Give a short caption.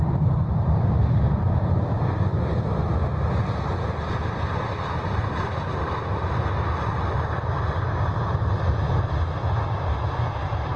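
Boeing 737-800's CFM56 jet engines at takeoff thrust during the takeoff roll.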